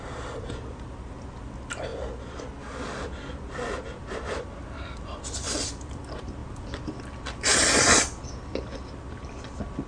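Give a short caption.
A person slurping instant ramyeon noodles in four loud, short slurps spread across the stretch, with quieter chewing and mouth sounds between them.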